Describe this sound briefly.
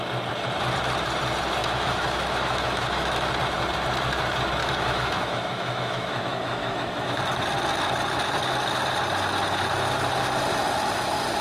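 Vertical milling machine's end mill cutting steel: a steady harsh cutting noise over the spindle motor's hum, shifting in tone a couple of times.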